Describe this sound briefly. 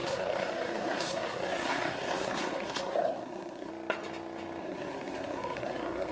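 An experimental diaphragm engine with magnets on its diaphragm runs under electrical load, driving a generator coil.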